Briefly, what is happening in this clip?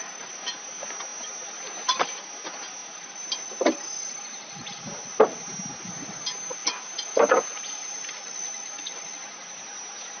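Insects chirring steadily and high, with sharp knocks over them.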